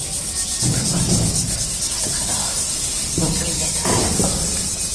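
A cloth pad with wet Pitambari powder scrubbed over a glossy ceramic floor tile, a gritty rubbing that swells with the harder strokes, as the abrasive powder polishes out surface scratches.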